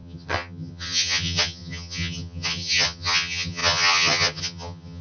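Foil trading-card pack wrapper crinkling and tearing as it is ripped open by hand, after one short click. The crinkling runs from about a second in to near the end.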